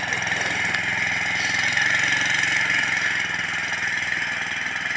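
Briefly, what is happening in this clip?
Uragan Taiga motorized snow tow's engine running steadily as it drives off through the snow.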